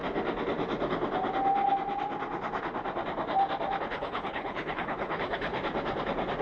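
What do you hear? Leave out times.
GWR 57xx-class pannier tank steam locomotive No. 7714 working hard on a steep climb, its exhaust beating steadily.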